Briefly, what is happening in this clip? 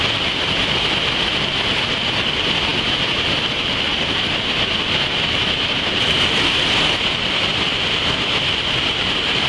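Loud, steady rush of a mountain creek's white water cascading over rocks at a small waterfall, with slight shifts in tone a few times.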